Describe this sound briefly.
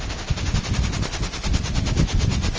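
Downhill mountain bike running fast down a rough dirt trail, heard from a camera on the bike or rider: a rapid, even rattle of clicks over heavy wind and trail rumble on the microphone.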